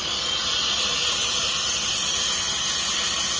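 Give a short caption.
A faint hiss with a few sharp clicks.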